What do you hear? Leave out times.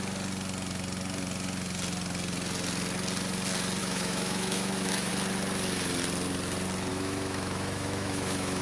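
Lawn mower engine running steadily at a constant speed, with no change in pitch or load.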